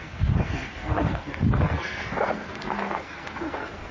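Footsteps on a dirt forest trail with rustling from a handheld camera, as a hiker walks uphill. A few short, faint voice sounds come through.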